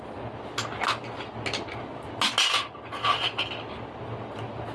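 Hard plastic clicks and clacks as a DeWalt drill battery pack's case is pulled apart and its cell block lifted out: two sharp knocks about a second in and a louder pair about two and a half seconds in, then a few lighter clatters.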